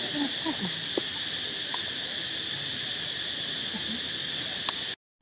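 Steady high-pitched drone of insects such as crickets or cicadas, with a few faint short squeaks from macaques near the start. The sound drops out for a moment near the end.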